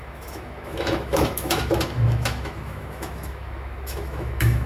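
Small plastic wire connector being worked loose and pulled off a bread maker's control board: a run of small clicks and scrapes, then a sharper click near the end.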